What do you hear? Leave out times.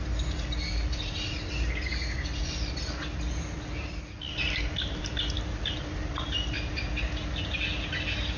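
Small birds chirping on and off in the background, over a steady low hum and rumble, with a few faint sharp clicks.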